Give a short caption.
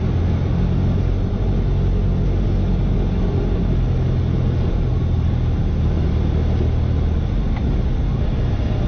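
Cessna 172R's four-cylinder Lycoming engine and propeller running steadily on final approach, heard from the cockpit. The engine note shifts a few times.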